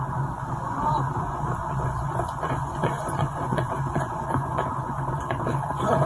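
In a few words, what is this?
footsteps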